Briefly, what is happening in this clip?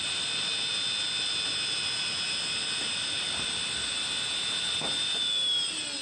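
Opened hard disk drive with its cover off, the platter spinning at speed: a steady high-pitched whine with a few faint clicks.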